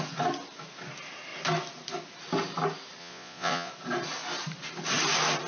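A clear acrylic sheet and a metal ruler being handled on a wooden tabletop: a few sharp knocks, then a longer sliding scrape about four and a half seconds in.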